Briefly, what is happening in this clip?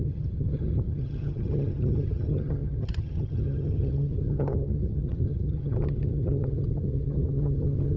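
Heavy wind buffeting on the microphone while a cyclocross bike is ridden at race pace, a steady low rumble with scattered light clicks and knocks.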